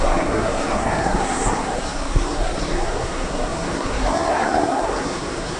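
Distant Class 66 diesel locomotive, its EMD two-stroke V12 running as a steady low drone with several even tones, hauling a train of loaded hopper wagons.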